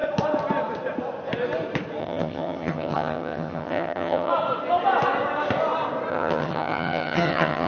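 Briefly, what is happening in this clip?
Players' and coaches' shouts during a football match in an indoor sports hall, with sharp thuds of the ball being kicked scattered throughout.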